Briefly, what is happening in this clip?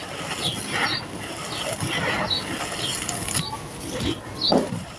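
Hands scooping and crumbling dry, gritty red sand-cement with small stones, the grit crunching and pattering as handfuls fall.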